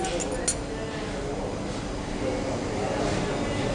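A metal fork clinking against a ceramic plate: a few light clicks in the first second, with one sharp clink, then low restaurant room noise.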